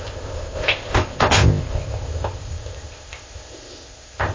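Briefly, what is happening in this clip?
Old hotel cage lift working: scattered clicks and rattles from its gates and mechanism.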